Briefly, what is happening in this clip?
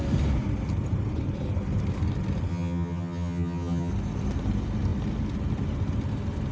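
Car interior.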